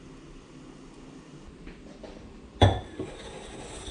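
A stainless steel bowl is knocked or set down with one sharp metallic clank nearly three seconds in, ringing on for over a second, amid a few lighter knocks.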